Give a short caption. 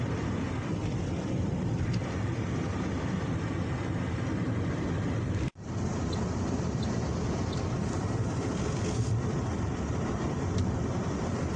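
Steady road and wind noise of a car driving at speed, heard from inside the cabin.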